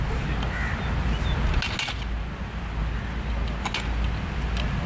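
Aluminium telescopic ladder being extended section by section, its sections locking into place with sharp clicks: two in quick succession about two seconds in and another near four seconds.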